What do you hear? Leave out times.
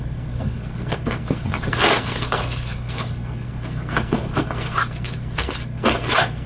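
Trading-card box wrapping and a foil pack being torn and crinkled open, in several rustling bursts.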